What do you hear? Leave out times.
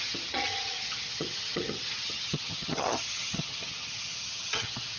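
Rice and vegetables frying with a steady sizzle in a metal pan while a metal spoon stirs and turns them, knocking and scraping against the pan in irregular clusters of clanks.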